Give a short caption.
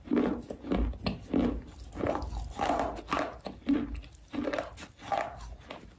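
Baked clay rolls being bitten and chewed close to the microphone.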